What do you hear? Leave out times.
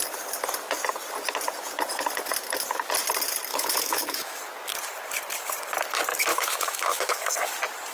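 Hands mixing and kneading sticky bread dough in a glass bowl: irregular wet squelches, slaps and small clicks against the glass.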